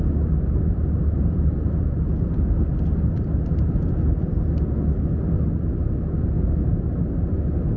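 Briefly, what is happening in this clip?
Steady drone inside an Airbus A320's passenger cabin, the noise of the engines and air rushing past heard from a seat, heavy in the low end and unbroken. Faint crinkles of paper being handled come through now and then.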